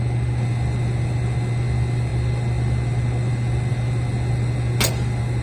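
2002 Bard 3-ton wall-mounted heat pump sitting idle before startup, giving a steady low hum, with a single sharp click about four and a half seconds in.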